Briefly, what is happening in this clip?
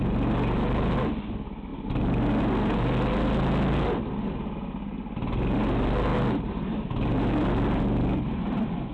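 Swamp buggy engine revving hard in repeated surges, easing off briefly between them, while the buggy pushes through thick brush.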